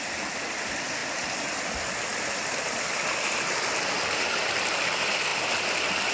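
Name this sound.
stream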